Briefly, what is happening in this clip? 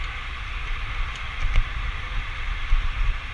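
Wind buffeting a moving action camera's microphone as a low, uneven rumble, over a steady hiss of road noise.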